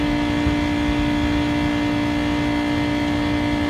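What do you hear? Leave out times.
Steady machine hum holding several fixed tones, the strongest one low, with no change in level or pitch.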